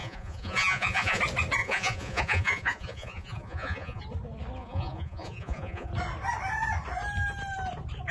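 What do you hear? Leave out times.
Gamecocks crowing.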